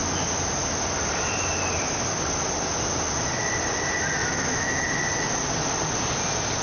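Steady high-pitched drone of insects in summer foliage, with a few faint whistled notes and a couple of light clicks near the end.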